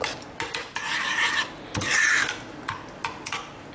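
A metal spoon stirring thick mayonnaise sauce in a glass bowl: two scraping strokes against the bowl, the second the louder, with several light clinks of the spoon on the glass.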